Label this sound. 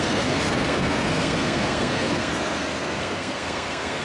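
ocean waves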